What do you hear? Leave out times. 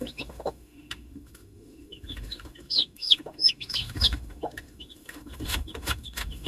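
A brood of young chicks peeping continuously with short high chirps while they feed, and a broody hen clucking low among them. Scattered sharp taps of beaks pecking at the feed and the plastic feeder.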